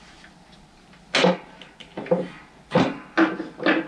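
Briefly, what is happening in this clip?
Qwik Chute discharge cover and its spacers knocking and clattering against the mower deck as they are set in place.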